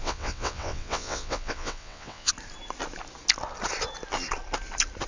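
A man chewing pig trotters close to a clip-on microphone: a steady run of sticky mouth clicks and lip smacks.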